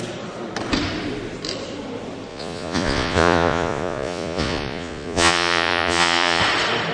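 Bumper plates and collars being handled on an Olympic barbell as the bar is reloaded: scattered clanks and thuds, then a louder rasping, scraping stretch of about a second some four and a half seconds in, echoing in a large hall.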